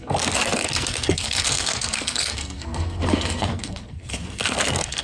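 Plastic snack packets rustling and crinkling, with small clicks and taps against a clear plastic storage drawer as they are packed in by hand.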